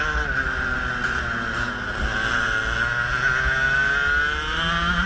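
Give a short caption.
Racing kart engine heard from on board under racing load.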